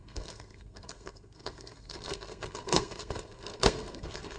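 Plastic sprue bag and styrene model-kit parts being handled, with light crinkling, small clicks, and two sharper plastic clicks about three and four seconds in.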